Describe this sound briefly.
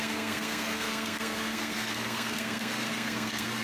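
Fully automatic horizontal hydraulic baling press running: a steady mechanical drone from its hydraulic power unit and drive motor, with several held hums.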